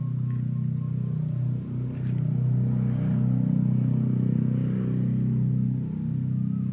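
A low, steady engine-like hum that swells in the middle and eases near the end, with a few faint clicks.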